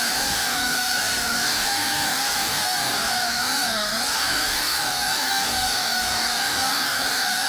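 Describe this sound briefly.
FPV quadcopter's brushless motors and propellers whining as heard from the drone's onboard camera, the pitch dipping and rising with the throttle a few times.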